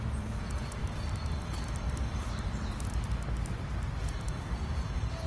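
Footsteps of a person walking on a paved path, with a steady low rumble underneath. A brief steady tone sounds near the end.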